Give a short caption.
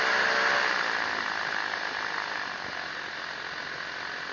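Microlight trike's engine and propeller running at low power while taxiing on grass.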